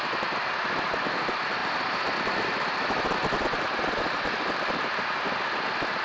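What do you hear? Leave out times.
Biplane engine running steadily in flight, under a constant rush of wind past the wing.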